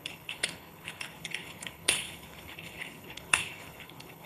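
Plastic parts of a Transformers Studio Series Optimus Prime action figure clicking and tapping as they are handled and pegged together, with two sharper snaps about two seconds and three and a half seconds in.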